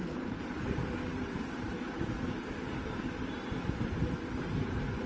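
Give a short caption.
Steady low background rumble with a faint hum, like distant traffic or a running fan.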